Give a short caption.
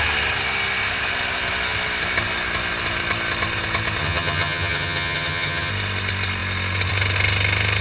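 Two-stroke kart engine heard from onboard the kart, with wind rush on the microphone.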